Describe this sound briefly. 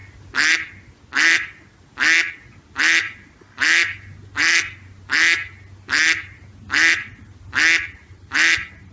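Mallard quacking.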